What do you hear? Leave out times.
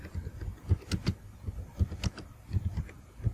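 Typing on a computer keyboard.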